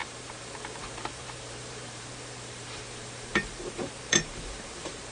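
Small clicks and scratches from fingers handling the brittle, taped remnant of an old power cord inside a vacuum tube radio chassis: a scatter of faint ticks, then two sharper clicks a little past the middle.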